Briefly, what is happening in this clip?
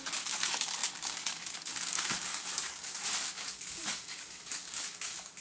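Cellophane and clear plastic packaging crinkling and crackling continuously as it is handled.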